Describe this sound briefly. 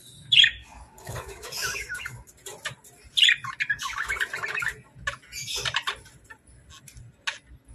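A flock of budgerigars chattering and chirping.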